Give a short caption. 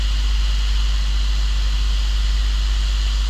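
Hot air rework station blowing a steady hiss of hot air onto a hard drive controller board to melt the solder and lift off the controller chip.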